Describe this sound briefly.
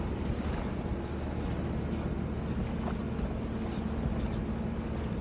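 Sea-Doo jet ski engine running steadily at low trolling speed, with water and wind noise on the microphone.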